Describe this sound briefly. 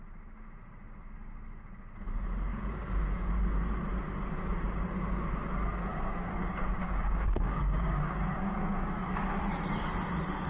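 Rental go-karts at a standing race start, heard from onboard one kart in an indoor hall.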